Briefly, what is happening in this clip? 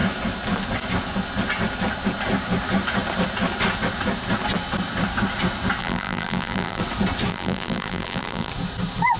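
Steam tank locomotive working hard with a goods train, its exhaust chuffing in a quick, even beat.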